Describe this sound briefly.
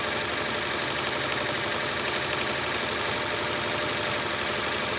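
Jerome electric sewing machine running steadily at speed, its needle stitching through layered fabric, loud.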